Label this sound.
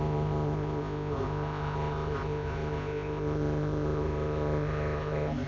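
ship horn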